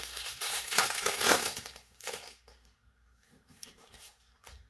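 A trading-card booster pack wrapper crinkling as it is torn open, loudest over the first two seconds, then a few faint rustles and clicks as the cards are handled.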